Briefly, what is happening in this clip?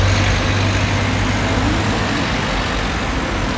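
Street traffic: a motor vehicle passing close by.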